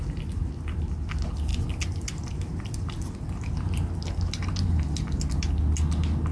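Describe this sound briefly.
A kitten eating chunky wet cat food from a plastic tub, with a quick, irregular run of small wet chewing and smacking clicks throughout.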